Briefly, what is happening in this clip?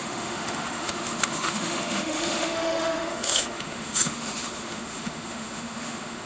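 Hand rummaging in a paperboard fried-chicken box: scraping and rustling.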